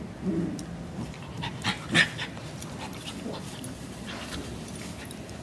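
Two cairn terriers play-fighting, a young puppy and an adult: panting and small whimpering noises, with one short, loud yip a little over two seconds in.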